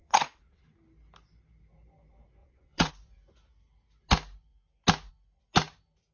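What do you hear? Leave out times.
GHK G5 gas blowback airsoft rifle firing single shots, six sharp cracks.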